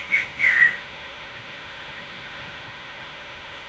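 Three short, soft whistled notes in the first second, the last gliding up slightly, followed by quiet room tone.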